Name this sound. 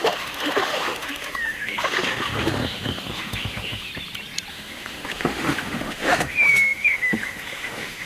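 water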